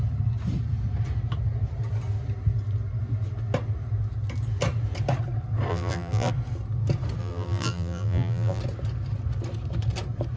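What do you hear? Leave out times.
Scattered sharp metal clicks and knocks from tools and sheet-metal parts being handled at a gas boiler's burner compartment, over a steady low hum.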